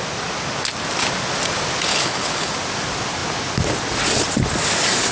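Paper parcel tape being patched onto a cardboard tent wall: the tape pulled from its roll, then a hand rubbing and pressing it down on the cardboard in irregular strokes with a few soft knocks, louder toward the end.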